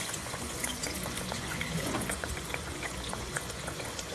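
A chana dal masala vadai frying in hot groundnut oil in a kadai, just after being slipped in: a steady sizzling hiss with many small crackles and pops.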